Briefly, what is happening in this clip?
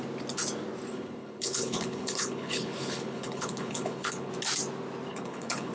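Typing on a laptop keyboard: quick, irregular key clicks, with a steady low hum underneath.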